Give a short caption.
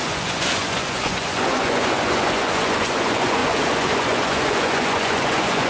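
Small rocky stream running: a steady rushing of water.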